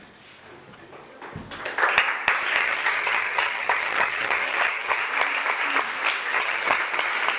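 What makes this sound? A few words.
audience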